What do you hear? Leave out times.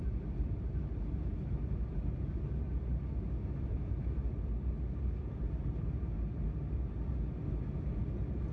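Jet airliner cabin noise as the plane rolls along the runway after landing: a steady low rumble from the engines and the wheels on the runway.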